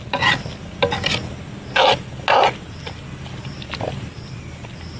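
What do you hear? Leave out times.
Metal spoon scraping and knocking against the side of a metal cooking pot while mixing thick chicken masala.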